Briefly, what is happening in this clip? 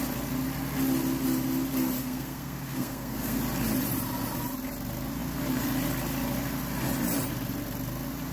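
Tracked stump grinder running under load, its engine working steadily while the cutter wheel grinds through maple roots and soil. The engine note shifts several times as the load changes.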